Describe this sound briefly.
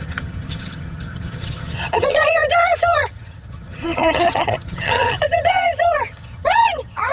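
A toddler babbling in high-pitched bursts of wordless, rising-and-falling vocal sounds.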